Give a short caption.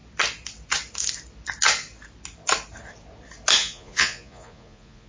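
Slime being pressed and stretched by hand.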